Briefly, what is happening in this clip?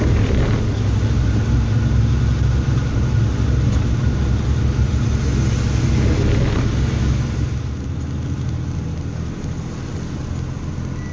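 Heavy diesel truck engine running under load as the truck climbs a steep ghat road, a steady low drone.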